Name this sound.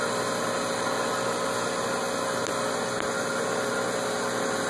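hum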